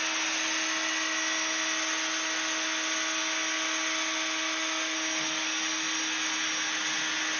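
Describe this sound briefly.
CNC router spindle running steadily with a high whine and hiss while a single-flute 1/8-inch end mill cuts through 1/4-inch black ABS plastic, run at low spindle speed and a fast feed to keep the plastic from melting.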